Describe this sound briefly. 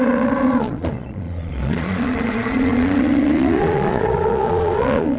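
Brushless motors of a 6-inch FPV quadcopter whining, the pitch climbing and falling with every throttle change, dropping away briefly a few times as the throttle is chopped. Heard from the onboard camera.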